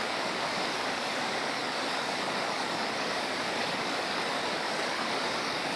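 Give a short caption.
Waterfall: fast, muddy river water pouring over a rock slope and churning into white water, a steady, loud rushing.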